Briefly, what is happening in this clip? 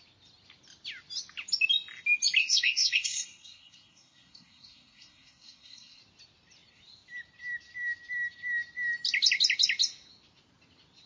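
A songbird singing.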